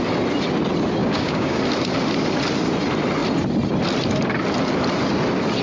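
Wind buffeting the camera microphone and mountain-bike tyres rolling fast over a hard-packed dirt trail. The rush is a steady roar with scattered small clicks and rattles from the bike.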